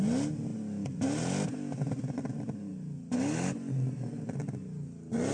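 Jeep Grand Cherokee WJ's 4.7-litre V8 through a straight-piped exhaust, revved hard four times while standing. Each blip rises sharply in pitch and falls back to a lumpy idle.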